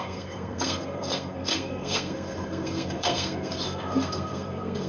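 Dry, crumbly gujia filling of roasted khoya and semolina with ground nuts and powdered sugar being mixed in a frying pan by hand and with a wooden spatula: faint, scattered rubbing and scraping strokes.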